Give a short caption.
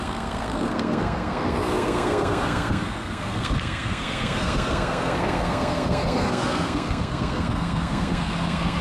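Road traffic: motor vehicles running and passing, with a steady engine hum and a noise that swells and fades as they go by.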